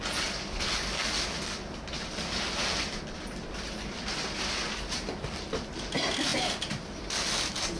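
Rustling of garments being handled and unfolded, in uneven bursts that are loudest about six seconds in, with a few light clicks.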